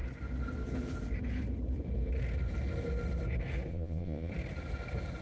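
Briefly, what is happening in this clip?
Sony MXD-D3 MiniDisc drive reading the disc's table of contents: faint mechanical whirring.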